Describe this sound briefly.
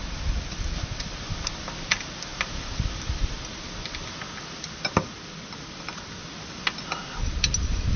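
Metalworking on a small steel bracket.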